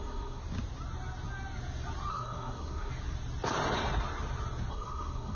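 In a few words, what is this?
handgun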